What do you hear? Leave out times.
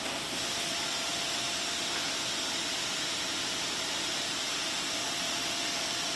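Handheld angle grinder running steadily against steel, a continuous hissing grind with a steady whine underneath.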